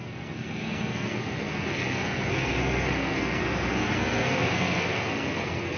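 Rewound electric blower motor, converted from 1400 to 2800 rpm, starting up with a heavy metal fan. It grows louder over the first two seconds, then runs fast and steady with a loud rush of air from the blades.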